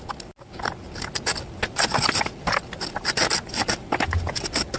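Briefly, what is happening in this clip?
Wooden jigsaw puzzle pieces being handled on a cork board: a quiet, dense, irregular patter of small clicks and taps as pieces are picked up, dropped and slid, with light rustling.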